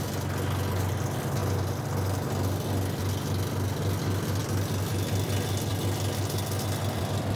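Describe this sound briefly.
Gator utility vehicle's engine running steadily while driving.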